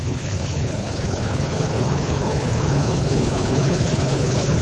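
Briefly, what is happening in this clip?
Motor vehicle noise close by.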